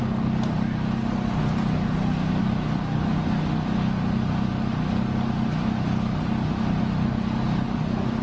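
Steady, unbroken low engine drone, such as a motor vehicle idling nearby.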